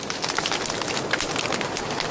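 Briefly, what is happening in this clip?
Steady crackling: many irregular clicks and pops over a faint hiss.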